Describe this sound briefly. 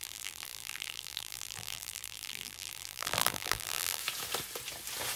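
Breaded oysters shallow-frying in hot oil in a pan.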